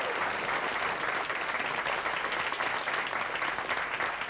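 Studio audience applauding, a steady patter of many hands clapping that starts right away and fades off near the end.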